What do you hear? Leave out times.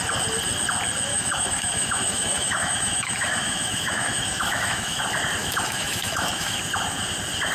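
Night-time chorus of insects and frogs at the water's edge: a steady high-pitched insect trill runs throughout.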